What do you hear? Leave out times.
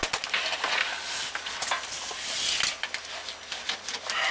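Chimney inspection camera scraping and knocking against the brick and protruding cement inside a masonry flue as it is pushed up.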